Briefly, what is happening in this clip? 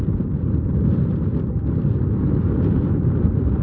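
Airbus CC-150 Polaris (A310-300) jet airliner's twin General Electric CF6-80C2 turbofans at high thrust as it climbs away on a go-around.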